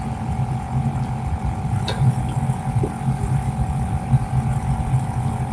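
A steady low hum with a constant mid-pitched tone over it: background electrical hum and room noise. There is a faint tick about one and a half seconds in.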